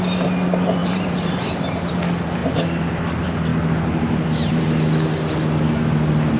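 Outdoor ambience: scattered bird chirps over a steady low engine hum that slowly grows louder toward the end.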